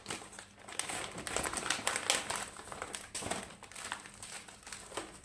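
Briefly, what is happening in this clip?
Plastic packaging crinkling and rustling in irregular bursts as bags of beef-meatball noodles are handled. Their seasoning sachets and vacuum-sealed noodle pouches are sorted out by hand.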